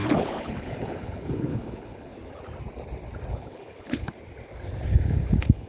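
Shallow sea water sloshing and splashing around an angler wading, in irregular surges, with two sharp clicks near the end.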